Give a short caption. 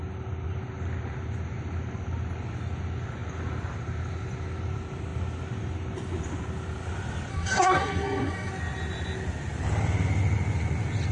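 GE diesel-electric locomotive hauling a passenger train as it approaches, its engine running with a steady drone.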